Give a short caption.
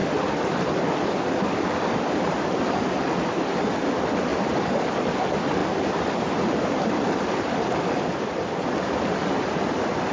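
A shallow rocky stream running steadily, its water rushing and splashing over the stones.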